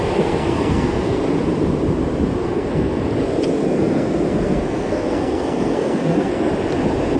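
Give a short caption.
Ocean surf breaking and washing up a sandy beach in a steady rush, with wind buffeting the microphone.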